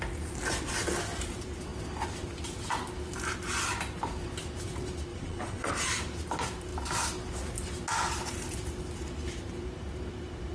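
Knife cutting raw chicken breast into cubes on a cutting board: irregular soft taps and knocks of the blade on the board, with one sharper knock late on.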